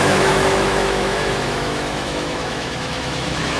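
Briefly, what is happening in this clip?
Motor vehicles passing by.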